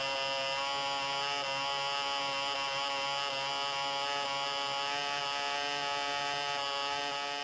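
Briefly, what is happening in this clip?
Vintage Spanish model airplane engine, a small single-cylinder engine, running at high speed on a test stand with a high buzzing whine.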